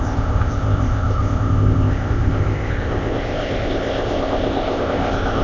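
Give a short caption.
Diesel-electric freight locomotive approaching slowly at the head of a train, its engine drone growing steadily louder.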